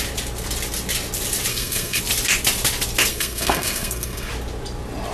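Aluminium foil crinkling and crackling in quick irregular small clicks as hands spread brown sugar and margarine over it; the crackling dies away about four seconds in.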